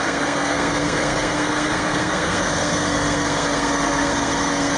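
Fire engine's engine running steadily, a continuous hum under an even noise, with a slight shift in its tone about halfway through.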